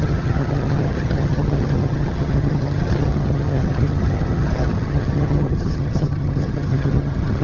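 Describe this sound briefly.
Heavy wind buffeting the onboard microphone of a radio-controlled model aircraft in flight, with the faint whine of its motor slowly rising and falling in pitch.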